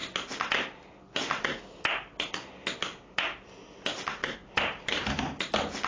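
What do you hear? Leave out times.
Tap shoes striking a hard floor in quick rhythmic runs of sharp taps.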